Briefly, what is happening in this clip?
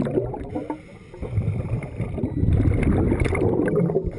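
Scuba exhaled air bubbling out of a regulator, heard underwater through a waterproof camera housing.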